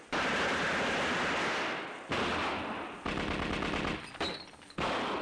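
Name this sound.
machine gun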